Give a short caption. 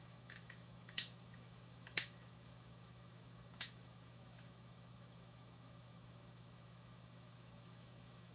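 Plastic tubing clamps on a Baxter peritoneal dialysis cycler set being snapped shut one at a time.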